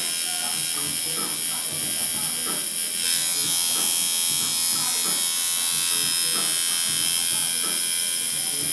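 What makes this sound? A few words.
tattoo machine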